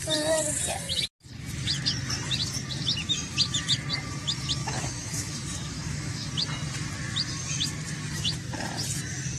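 Young chicks peeping, many short high cheeps scattered through, over a low steady hum. The sound drops out completely for a moment about a second in.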